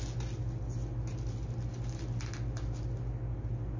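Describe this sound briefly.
A steady low hum of room noise.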